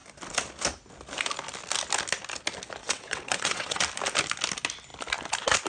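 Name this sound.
plastic packaging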